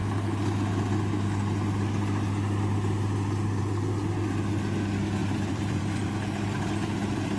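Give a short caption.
Kubota DC70 combine harvester's diesel engine running steadily under load as it cuts lodged rice.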